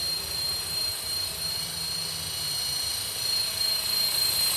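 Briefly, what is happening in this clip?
KDS 450 electric RC helicopter flying: a steady high-pitched whine of motor and gears with rotor noise.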